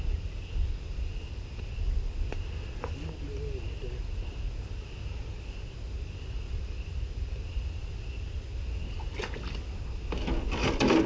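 Gold prospecting high banker running, a steady low rumble of its pump and water, with a thin steady high insect drone. A brief sharp clatter comes near the end.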